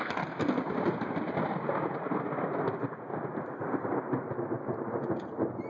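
Thunder from a lightning storm, a loud rolling rumble that starts suddenly and carries on unbroken.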